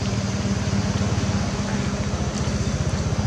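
A steady, low engine hum with a fast, even pulse, like a motor vehicle running.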